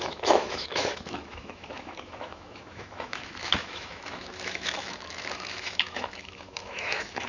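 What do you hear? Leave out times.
Close-miked mouth sounds of a person biting and chewing steamed octopus in spicy sauce, with crisp, crunchy bites.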